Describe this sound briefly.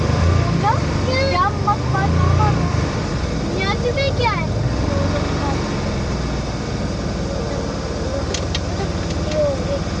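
Suzuki Mehran's small three-cylinder petrol engine running steadily, heard from inside the cabin.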